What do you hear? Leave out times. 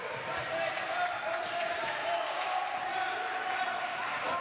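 Sounds of an indoor basketball game: a ball bouncing on a hardwood court among sneaker squeaks and players' voices calling out, echoing in a large gym.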